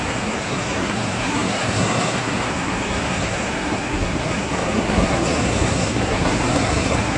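Sea surf washing and breaking against a rocky shore in a steady wash, with wind buffeting the microphone in a low rumble.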